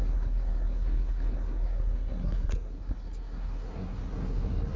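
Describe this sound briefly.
Ford F-550's 6.7-liter V8 diesel engine idling steadily in Park, heard from inside the cab as a low, even rumble.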